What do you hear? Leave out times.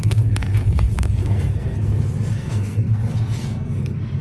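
Handling noise from a carried phone: its microphone rubs and crinkles against a printed bag, with many scattered clicks over a steady low hum.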